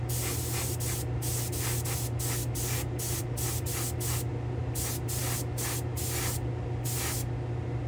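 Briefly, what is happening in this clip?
Airbrush spraying paint in short trigger bursts: the air hiss cuts in and out many times in quick succession.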